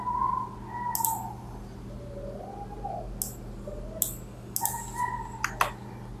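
Computer mouse clicking: about six sharp single clicks spread out, two of them close together near the end, over a faint steady low hum.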